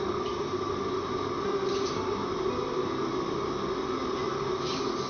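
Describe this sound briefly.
Steady mechanical roar in the background, with a few light clinks of a ladle against the stainless steel pot.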